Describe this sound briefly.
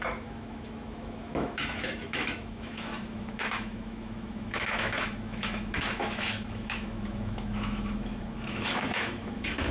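Crockery and glassware being handled on a stone countertop: a series of separate clinks and knocks of a plate and a small glass teapot.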